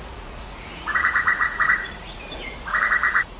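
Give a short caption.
Asian koel calling.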